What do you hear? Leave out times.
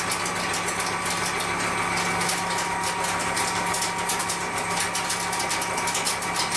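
Seco 335.25 disc milling cutter, 125 mm across, face milling a block of C45 carbon steel: a steady cutting hum with several held pitched tones and a dense crackle of chips breaking off.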